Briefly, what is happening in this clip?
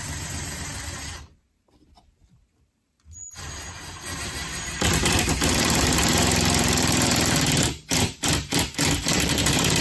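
Ryobi cordless drill running in repeated bursts as it drills into the wooden cabinet frames.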